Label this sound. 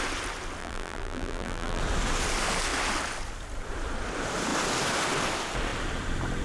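boat bow wave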